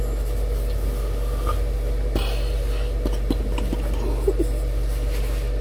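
Soft rustling of bedding and paper under a moving hand, with small scattered clicks over a steady low hum. Two brief faint squeaks come about four and a half seconds in.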